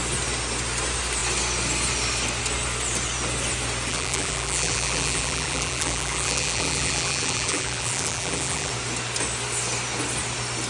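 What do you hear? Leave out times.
Automated permanent-marker assembly machine running: a steady low hum under a continuous mechanical clatter, with light ticks repeating through it.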